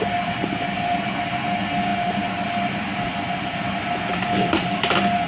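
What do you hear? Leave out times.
Small desktop 3D printer running a print.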